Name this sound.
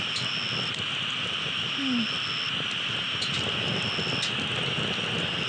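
campfire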